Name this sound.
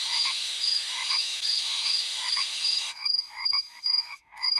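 insects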